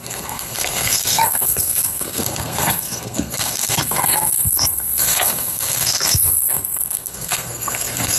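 Cat wrestling and kicking a burlap carrot toy in a heap of loose ribbon: crinkly rustling and scratching. The noise comes in quick irregular bursts, busiest through the middle.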